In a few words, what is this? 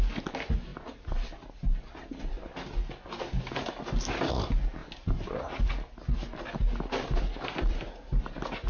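footsteps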